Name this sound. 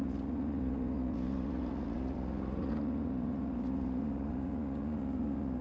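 boat engine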